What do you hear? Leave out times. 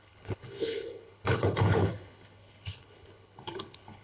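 A fine metal tool picking and scraping at a rusted, broken-off screw in a steam iron's base, in a few short clicks and scrapes; the screw head has snapped from corrosion.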